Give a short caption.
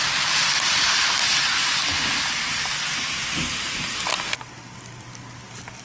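N-gauge model trains, a Kato 283 series and a Tomix KiHa 81/82, running on sectional track. Their wheels and motors make a steady rushing rattle that swells and eases as a train passes close.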